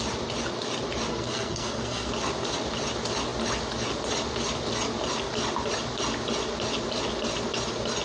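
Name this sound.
spoon stirring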